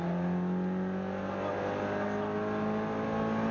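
Rally car engine heard from inside the cabin, pulling hard in one gear, its pitch rising steadily as the car accelerates.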